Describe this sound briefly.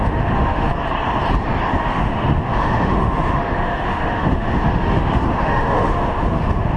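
Wind rumbling over a chest-mounted action camera on a moving bicycle, mixed with tyre noise on asphalt, with a thin steady whine running underneath.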